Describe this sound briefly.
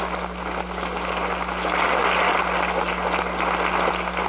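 Audience applauding.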